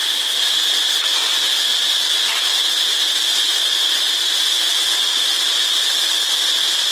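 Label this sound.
hiss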